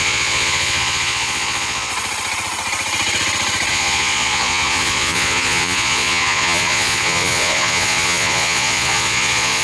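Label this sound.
motorcycle engine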